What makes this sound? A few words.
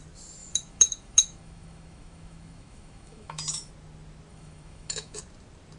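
spoon on glass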